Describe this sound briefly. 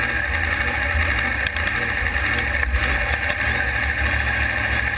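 Drag race car engine idling steadily with a fast, lumpy beat, dipping briefly a few times.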